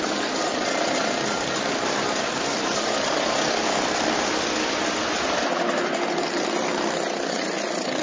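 Motorcycle engine running steadily as the bike rides round the inside wall of a wooden wall-of-death drum.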